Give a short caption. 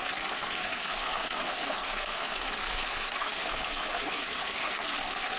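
Small stream flowing: a steady, even rush and trickle of running water.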